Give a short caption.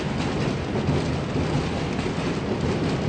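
New York subway trains running on elevated steel track: a steady rumble with wheels clattering over rail joints as an R160 train pulls out of the station.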